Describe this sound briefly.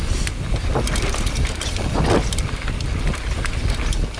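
Wind buffeting the microphone over the rattle and knocks of a Transition Sentinel full-suspension mountain bike rolling fast over rough dirt and slickrock trail. Irregular clatters come as the tyres hit rocks.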